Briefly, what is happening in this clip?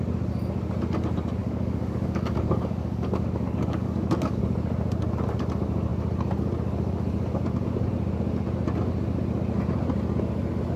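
Miniature park train running along its narrow-gauge track with a steady low rumble.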